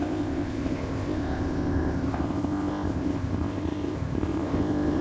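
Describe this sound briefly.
Yamaha Warrior 350 ATV's single-cylinder four-stroke engine running under way on a dirt trail, its pitch rising and falling again and again as the throttle is rolled on and off through shifts.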